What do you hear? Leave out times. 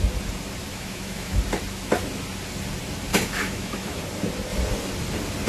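A few short, sharp clicks and knocks of kitchenware being handled, over a steady hiss.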